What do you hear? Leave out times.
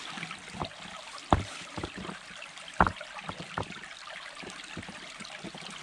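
A small stream runs steadily, with sharp clacks of flat stones knocking together as they are set into a dry stone wall, several at irregular intervals.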